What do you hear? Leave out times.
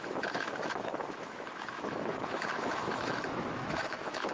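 A bicycle rattling and knocking as it rides over uneven city pavement: irregular sharp knocks over a steady rushing noise.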